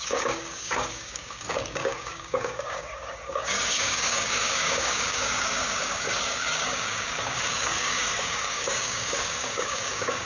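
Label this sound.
frying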